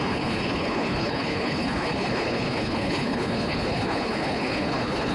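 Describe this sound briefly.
Platform departure bell ringing steadily.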